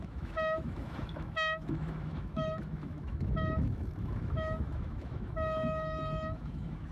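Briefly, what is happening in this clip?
Race committee horn counting down to a sailing race start.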